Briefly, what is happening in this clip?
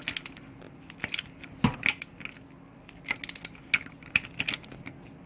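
Hand ratchet wrench clicking in quick runs as it is swung back and forth, unscrewing an exhaust manifold stud from an aluminium cylinder head by two nuts locked together on the stud. Now and then a sharper metal knock from the socket and tools.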